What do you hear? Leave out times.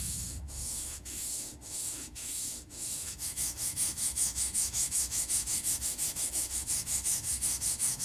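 Sandpaper rubbed by hand over a steel axe head in rhythmic back-and-forth strokes.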